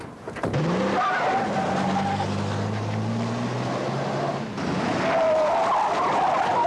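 A taxi car pulling away hard: the engine revs up about half a second in and keeps running under full load, while the tyres squeal in two stretches, the second near the end.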